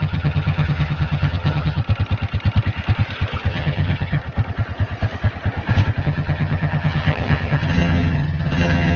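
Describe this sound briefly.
Motorcycle engine idling through a homemade exhaust silencer made from a can fitted into the chrome muffler tip, with steady, even exhaust pulses.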